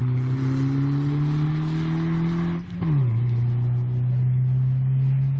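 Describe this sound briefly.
Slalom race car's engine accelerating hard, its pitch climbing steadily.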